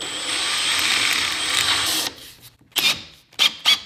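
Makita 18-volt cordless hammer drill run at light trigger for about two seconds, its keyless chuck held by hand and spinning closed to tighten a pre-drill and countersink bit; a faint high whine rides over the motor noise. The motor stops abruptly, and a few sharp clicks follow in the second half.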